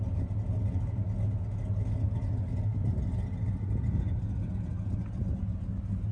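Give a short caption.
The 502 cubic-inch big-block V8 of a 1972 Chevrolet Chevelle idling steadily through upgraded headers and dual exhaust.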